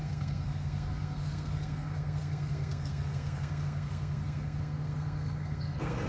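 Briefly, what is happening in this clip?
Caterpillar crawler bulldozer's diesel engine running, a steady low drone.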